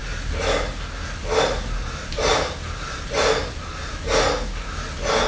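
A man breathing hard in a steady rhythm, six faint puffing breaths about one a second, in time with each rep of seated kick-outs.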